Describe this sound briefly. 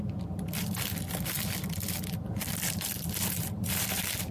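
Paper and packaging rustling and crinkling as a cardboard shipping box is unpacked by hand.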